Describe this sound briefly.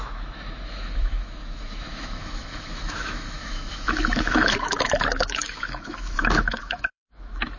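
Sea water sloshing and lapping against a GoPro in its waterproof housing held at the surface, with a steady low rumble and many small splashes and knocks.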